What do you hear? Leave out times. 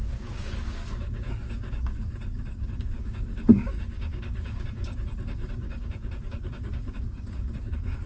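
Nursing mother dog panting rapidly and steadily beside her newborn puppies.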